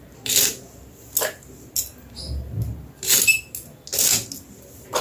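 Green beans being cut into pieces: about six short, crisp cutting sounds at uneven intervals.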